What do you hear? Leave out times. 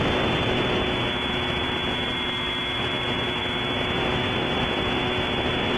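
Bixler II model plane's electric motor and propeller running steadily, heard from a camera mounted on the plane.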